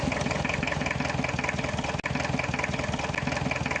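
Mahindra Jeep CJ 500D's four-cylinder diesel engine idling steadily with an even, rapid pulsing, a second after being started.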